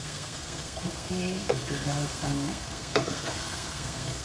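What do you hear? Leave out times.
Wooden spatula stirring fried chicken and potatoes through sizzling sambal sauce in a pot, with a steady sizzle and frequent sharp knocks of the spatula against the pot.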